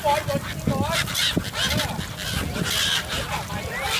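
A flock of gulls calling, with short squawks and a couple of sharper, high cries about one and a half seconds in and near the end, over people's voices chattering.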